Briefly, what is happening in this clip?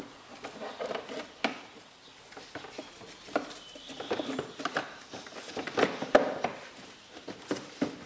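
Hard plastic air filter housing and intake duct being worked loose by hand in a car engine bay: irregular clacks, knocks and scraping of plastic parts.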